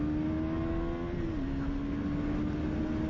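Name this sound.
motorcycle engine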